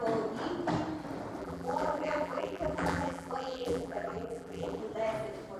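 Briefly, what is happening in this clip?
People's voices speaking lines in a stage play, with a few dull thuds among them.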